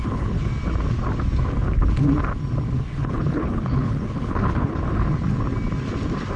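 Strong wind buffeting the microphone, with water sloshing and lapping against the side of a small fishing boat. A single sharp thump comes about one and a half seconds in.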